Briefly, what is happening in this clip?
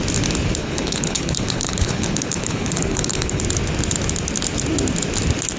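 Campfire crackling, with many scattered sharp pops over a low rumble.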